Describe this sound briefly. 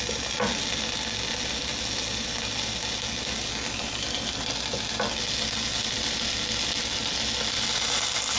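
Seasoned deodeok root strips sizzling in a dry frying pan over low heat.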